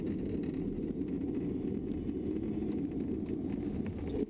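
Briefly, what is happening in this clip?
A glider rolling on its wheel along a paved runway after landing, heard from inside the cockpit as a steady low rumble from the wheel and airframe, with two brief knocks.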